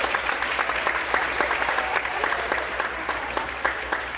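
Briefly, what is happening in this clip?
An audience applauding.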